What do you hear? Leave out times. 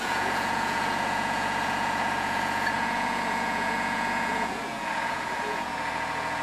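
Cable percussive drilling rig's engine and hydraulics running steadily.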